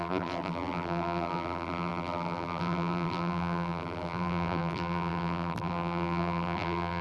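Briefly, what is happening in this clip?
Compact skid steer loader's engine running steadily while the machine drives and works its bucket in dirt, its pitch dipping and recovering several times as the load changes. A few sharp clicks sound over it.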